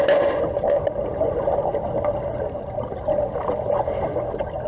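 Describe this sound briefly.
Underwater pool ambience heard through a submerged camera: a steady low hum and water noise.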